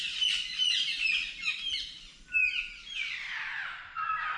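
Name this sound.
birds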